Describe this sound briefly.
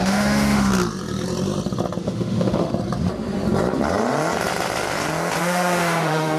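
Lancia Delta Integrale's turbocharged four-cylinder engine running at idle and being revved several times, its pitch rising and falling with each blip.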